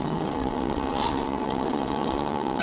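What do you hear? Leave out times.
Several radio-controlled cars racing on a dirt oval, their motors running with pitches rising and falling as they speed up and slow down.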